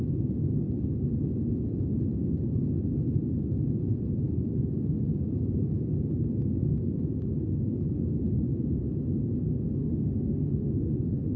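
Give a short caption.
Steady low rumble of a passenger airliner's cabin in flight, the engine and airflow noise heard from inside the cabin.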